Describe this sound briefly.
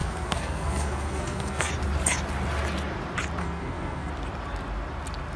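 A kitten lapping milk from a bowl: irregular small wet clicks and smacks of its tongue, over a steady low hum.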